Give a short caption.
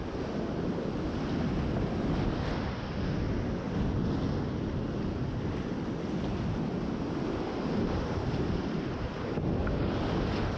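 Steep-creek whitewater rushing loudly and steadily around a kayak running a rapid, with a heavy low rumble of water and air buffeting the microphone.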